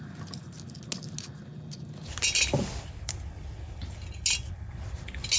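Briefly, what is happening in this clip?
Light metallic clicks and clinks of Ford 2N carburetor parts being handled as the brass float is fitted back on its hinge pin.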